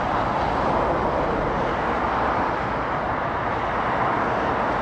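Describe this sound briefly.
Dual-carriageway traffic of lorries and cars passing by: a continuous rush of tyre and engine noise that swells and fades as each vehicle goes past.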